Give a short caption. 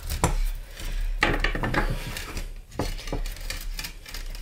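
Stiff metal wire being pulled off a coil by hand, with light scraping and a scattered run of small clicks and ticks as the wire rubs against the coil.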